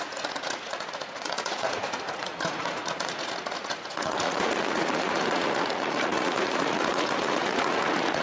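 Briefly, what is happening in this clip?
Fireworks display going off.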